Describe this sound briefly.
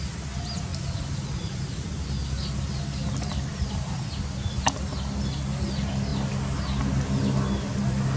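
Small birds chirping.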